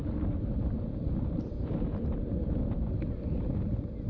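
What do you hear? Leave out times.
Wind buffeting the microphone of a camera mounted on a mountain bike being ridden, a steady low rumble, with occasional faint knocks.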